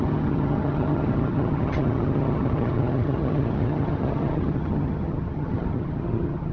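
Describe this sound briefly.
Naturally aspirated Toyota 86's flat-four engine running hard, heard from inside the cabin during a track lap, over steady tyre and wind noise.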